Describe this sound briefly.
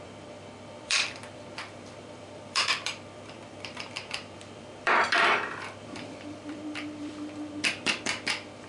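A metal teaspoon and a plastic-capped spice jar clinking and knocking against a china bowl and a wooden table. The sharp knocks are scattered.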